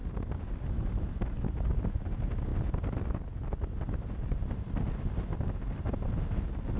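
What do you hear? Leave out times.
Steady wind rush over the microphone of a 2016 Honda CB500X motorcycle riding at freeway speed, mixed with the bike's running and road noise.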